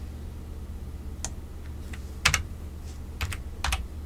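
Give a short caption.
Computer keyboard keystrokes: about eight separate sharp key taps, spaced unevenly.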